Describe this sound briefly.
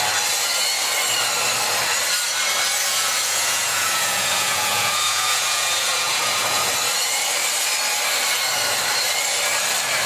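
Parkside 2000 W sliding cross-cut mitre saw cutting wood: a steady, loud saw noise with a whine that rises and falls as the blade works through the cut.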